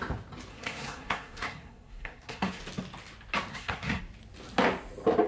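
Irregular clicks and knocks of hard plastic toy pieces being handled and tapped on a plastic play table.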